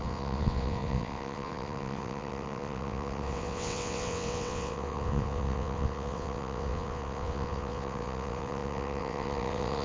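Class 170 Turbostar diesel multiple unit moving along the platform, its diesel engines running with a steady whine over a low rumble. There is a short hiss about three and a half seconds in and a few low thuds.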